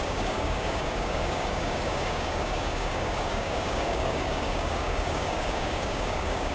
Parkkade, Rotterdam, Netherlands - Ventilation system Maastunnel
Ventilation system inside the Maastunnel. It was a very windy day, the sound of the wind moves through the ventilation system of the tunnel creating a rich noise. It is possible to hear a scooter too. Recording made with Usí pro mics.